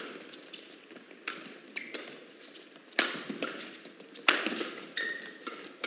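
Badminton rally: a string of sharp racket strikes on the shuttlecock about a second apart, the two loudest around the middle, with brief squeaks of court shoes.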